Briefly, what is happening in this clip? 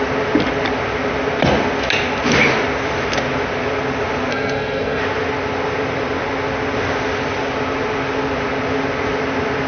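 A Type 2 EV charging plug pushed into a charging-point socket.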